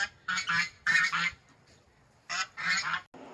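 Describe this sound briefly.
Geese honking loudly in a rapid run of short calls.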